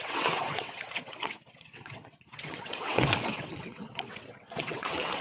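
Sea water sloshing and splashing against the hull of a small wooden boat moored alongside a larger boat, in uneven surges, with two louder thumps, one about halfway through and one near the end.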